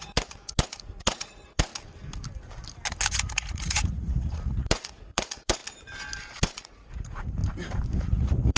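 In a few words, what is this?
gunfire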